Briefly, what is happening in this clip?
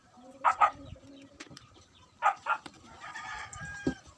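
Chickens clucking.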